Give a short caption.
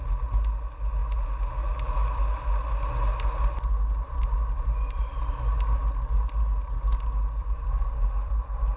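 Riding noise from a road bike on a tarmac lane: heavy wind rumble on the camera microphone over steady tyre noise, with small clicks and rattles from bumps in the road.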